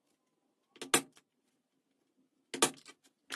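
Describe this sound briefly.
Mallet striking a metal leather punch through vegetable-tanned leather on a work board, punching a row of stitching holes.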